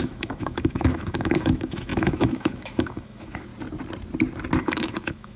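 Irregular small clicks and taps of plastic and metal parts being handled as a motor is pressed into the chassis of an HO-scale Athearn F7 model locomotive. The two sharpest clicks come about a second in and about four and a half seconds in.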